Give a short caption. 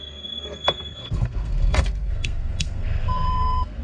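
Sailboat's inboard engine being started at its cockpit panel: a few clicks.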